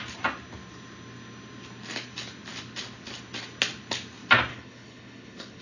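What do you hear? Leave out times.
A deck of tarot cards being shuffled by hand: a run of soft card taps and riffles with a few sharper slaps.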